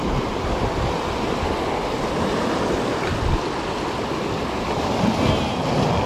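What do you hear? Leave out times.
Ocean surf breaking and washing over shoreline rocks, a steady rush of water, with wind rumbling on the microphone.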